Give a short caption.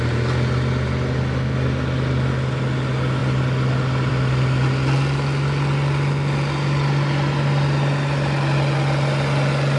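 International Harvester tractor's diesel engine pulling the weight sled under load.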